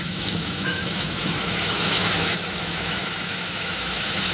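Water poured in a steady stream into a hot non-stick kadai of fried chicken and masala, splashing and sizzling as it hits the hot pan: about two tumblers added to make the gravy.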